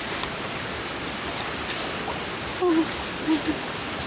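An insect's steady, high-pitched trill that runs without a break, with a few short, low animal calls about three seconds in.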